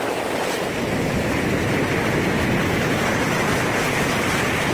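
Ocean surf washing in around the phone at close range, a steady rush that swells a little in the middle, with wind rumbling on the microphone.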